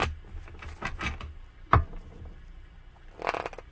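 A tarot deck being shuffled by hand: a flurry of card flutter and slaps just after the start, a sharp snap about two seconds in, and another flurry near the end.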